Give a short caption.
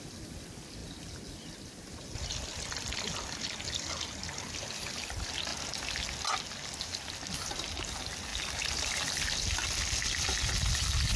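Duck pieces and pineapple frying in oil in a wok over a wood fire, a steady sizzle with small clicks of a metal cleaver stirring and scraping the pan.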